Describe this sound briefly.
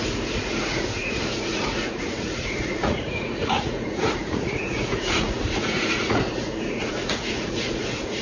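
A hand-held wipe rubbing across a painted kitchen cabinet door, scrubbing off chalk paste.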